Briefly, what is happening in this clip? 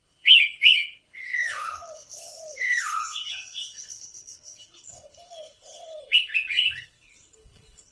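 Caged red-whiskered bulbul singing short, bright chirping phrases at irregular intervals.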